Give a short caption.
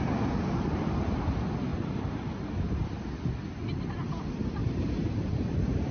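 Heavy ocean surf breaking and washing up the beach: a continuous rush of waves that swells louder a couple of times, with wind buffeting the microphone.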